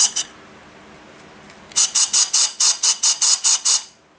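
Scuba regulator second stage (Scubapro G250) being adjusted with an inline adjustment tool: a short run of rapid clicking at the start and a longer run of about a dozen clicks, about six a second, from about two seconds in. A faint hiss of the regulator's slight free flow lies between the two runs.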